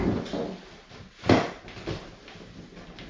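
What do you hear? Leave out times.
Plastic wrap crinkling and a large cardboard treadmill box scraping and rustling as the box is unwrapped and its cardboard cover lifted off.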